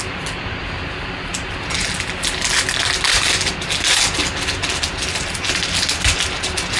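Foil trading-card pack being torn open and crinkled as the cards are worked out of the wrapper. The crackling comes in irregular bursts that start about one and a half seconds in and are loudest around two and a half to three and a half seconds in.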